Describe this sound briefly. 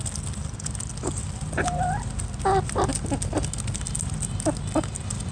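Flock of Calico Princess and Sapphire Gem hens clucking in short, scattered calls as they peck at scratch grain.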